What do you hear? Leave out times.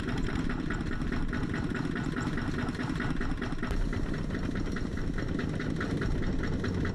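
Single-cylinder diesel engine of a two-wheel walking tractor running under load, with a fast knocking beat as it pulls a loaded trailer through the field.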